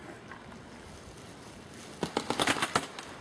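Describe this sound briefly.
Paintball markers firing in rapid bursts of sharp pops.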